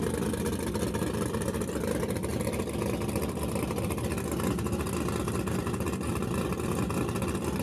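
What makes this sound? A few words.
car engine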